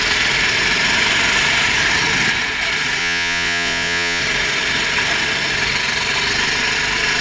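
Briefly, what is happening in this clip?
390cc single-cylinder four-stroke kart engine running, heard from on board, with wind and tyre noise.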